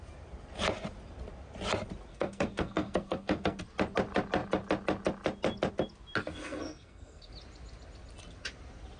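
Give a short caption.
Large chef's knife chopping tomatoes on a wooden cutting board.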